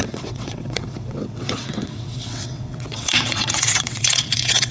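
Handling noise: a series of sharp clicks and crinkling rustles starting about three seconds in, the first click the loudest, over a faint steady hum.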